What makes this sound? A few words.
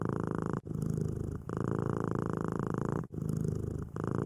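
cat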